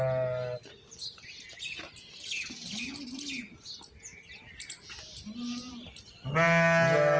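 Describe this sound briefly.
Water buffalo calling repeatedly.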